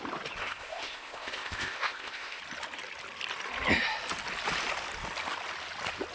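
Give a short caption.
Water splashing and running through a beaver dam as it drains.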